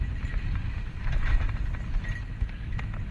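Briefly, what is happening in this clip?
Mountain bike, a Santa Cruz Tallboy LTC, descending dirt singletrack at speed: a constant rumble of tyres and wind buffeting the helmet-mounted camera, with scattered clicks and rattles from the bike over roots and bumps and a few harder jolts.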